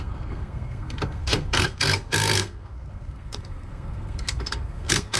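Sharp knocks in two quick runs of about four, over a steady low rumble.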